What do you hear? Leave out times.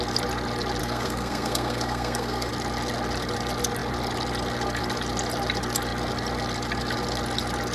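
Steady trickle of circulating aquarium water over a constant low hum, with scattered faint clicks.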